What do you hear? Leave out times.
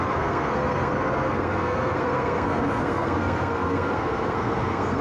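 Steady running noise inside a moving MTR M-Train metro car: wheels rumbling on the track, with a faint steady hum over it.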